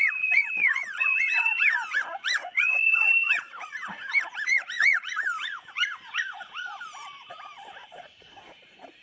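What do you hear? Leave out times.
Young chocolate Labrador retriever puppies, 24 days old, whining and squealing, many high-pitched cries overlapping.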